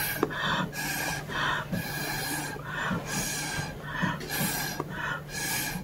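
Short puffs of breath blown through a drinking straw onto wet alcohol ink, about two a second, soft and breathy.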